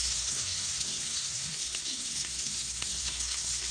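Sausages sizzling in a frying pan: a steady hiss with scattered small crackles.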